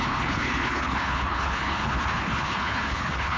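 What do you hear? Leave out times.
Steady outdoor background noise.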